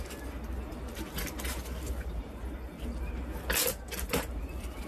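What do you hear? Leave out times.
Origami paper being handled and folded: soft crinkling and rustling.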